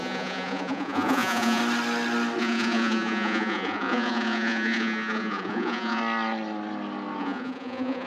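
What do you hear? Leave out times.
Porsche 935 Kremer K3's turbocharged flat-six race engine on track, climbing in pitch under acceleration through the gears and dropping sharply on downshifts several times over, with a few steadier held stretches.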